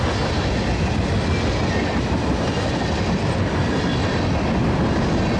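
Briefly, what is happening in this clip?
Freight train rolling past: a steady rumble of steel wheels on rail.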